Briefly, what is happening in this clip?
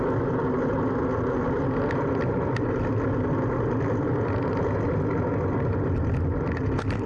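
Steady low rush of wind buffeting the microphone of a camera on a moving bicycle, mixed with road traffic noise.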